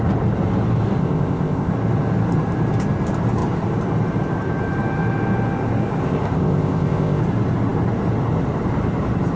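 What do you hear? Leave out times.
Running noise of a Kintetsu 12200 series limited express car heard from inside the cabin at speed: a steady rumble of wheels on rail.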